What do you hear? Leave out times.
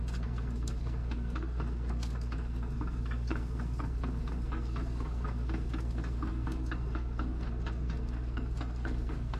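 The diesel engine of a compact tracked loader running steadily under load, heard from inside its cab, with a constant stream of clicks and rattles as the machine pushes dirt and brush.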